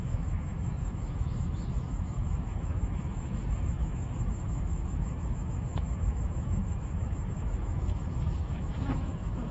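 Outdoor background: a steady low rumble under a continuous high, finely pulsing hiss, with a couple of faint clicks.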